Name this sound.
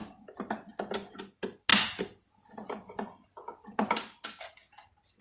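handling noise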